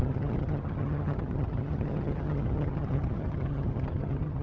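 Steady low wind rumble on the microphone over an adventure motorcycle's engine and tyre noise while riding at road speed.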